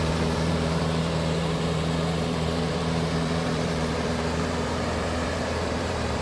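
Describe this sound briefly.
Mahindra 575 DI tractor's four-cylinder diesel engine running steadily under load while driving a rotavator through the soil.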